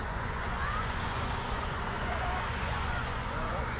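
Cycling team support cars with bicycles on their roof racks driving past in a steady procession: a continuous low rumble of engines and tyres on the road. Spectators chatter over it.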